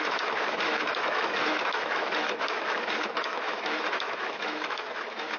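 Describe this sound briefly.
Desktop printer running as it prints pages: a dense stream of rapid clicking and rattling, with a low motor hum that comes and goes in short pulses.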